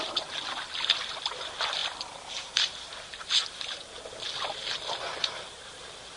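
Shallow water splashing and sloshing in irregular bursts as elephants wade and drink at a waterhole, with sharp drips and clicks. It is busiest over the first five seconds, then settles.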